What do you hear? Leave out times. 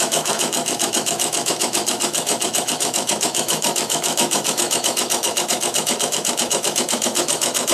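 Homemade model electromagnet engine running fast: its two coils pull an iron plate each turn, with a cam-worked make-and-break switch and a flywheel.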